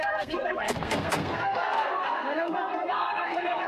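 A man loudly shouting a fukera, the Amhara warrior's boast chant, in a harsh, strained voice. About a second in come three sharp cracks in quick succession.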